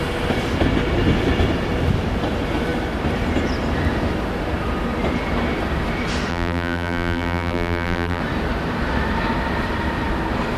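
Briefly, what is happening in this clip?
Class 37 diesel locomotive with its English Electric engine running steadily as it approaches slowly round a curve.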